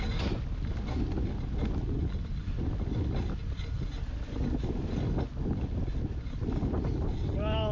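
Wind buffeting the microphone of a camera on a moving mountain bike, a steady low rumble, with faint scattered clicks from the bike's unhappy drivetrain, its chain creaking.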